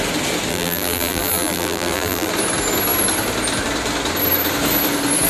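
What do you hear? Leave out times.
Mitsubishi Canter box truck's diesel engine running steadily as the truck rolls forward past at low speed.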